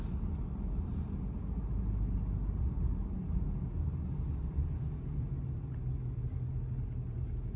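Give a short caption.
Road noise of a moving car: a steady low rumble of engine and tyres.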